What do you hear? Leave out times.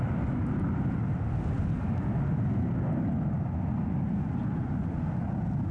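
Twin-engine Boeing 787 Dreamliner on final approach with its landing gear down.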